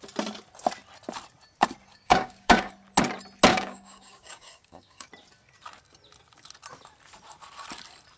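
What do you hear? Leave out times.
Meat cleaver chopping roasted pork head on a thick round wooden chopping board.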